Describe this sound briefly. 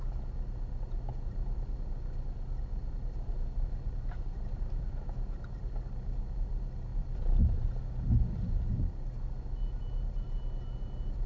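Car running as heard inside the cabin through a dash cam.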